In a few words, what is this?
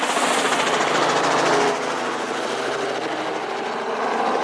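rally car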